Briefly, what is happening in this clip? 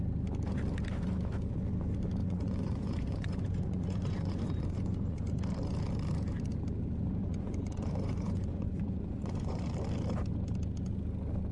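Fishing boat's motor running at a steady drone while the boat is under way.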